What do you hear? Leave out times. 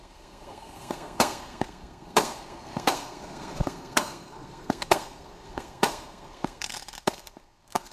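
A 200-gram consumer firework cake firing its 35 shots in quick succession.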